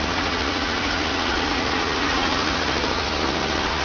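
Robinson R22 helicopter running steadily on its skids, its engine and rotors giving an even rushing noise with a low steady hum underneath.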